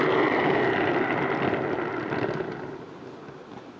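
Homemade cardboard-box toy train sliding across a tiled floor: a rough scraping rush that starts loud and fades out over about three seconds as it slows to a stop.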